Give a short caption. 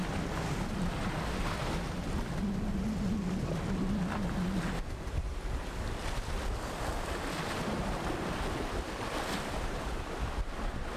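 Wind buffeting the microphone over surf washing against the jetty rocks.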